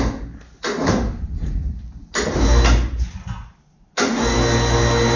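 Electric hoist motor running in four short bursts, the last about two seconds long, as it winches a jet ski hull up off its stand.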